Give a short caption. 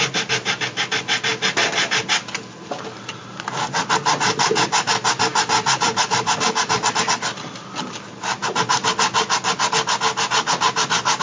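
Coarse 100–150 grit sanding sponge scrubbed rapidly back and forth by hand over hardened epoxy-stick filler on a board corner.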